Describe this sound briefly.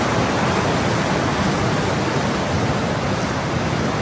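Steady rushing noise of coastal wind blowing through coconut palm fronds, mixed with the wash of surf, with no distinct events.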